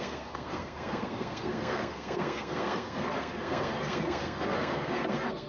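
Inside the cabin of an off-road vehicle crawling over rough rock: the body, suspension and loose gear rattle and knock irregularly over a steady mechanical rumble. The knocking eases near the end.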